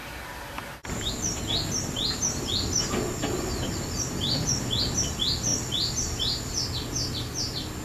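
Birdsong played through a television on a nature programme: a bird repeating short, falling chirps, about three a second, starting about half a second in, over a steady low hum.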